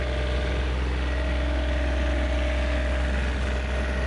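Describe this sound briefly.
The Kubota D1803 three-cylinder diesel engine of a BOMAG BW 120 AD-5 tandem roller running steadily, with a deep, even rumble and a steady hum.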